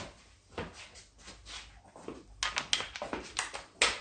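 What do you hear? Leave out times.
Metal tools and parts clicking and knocking on the bench.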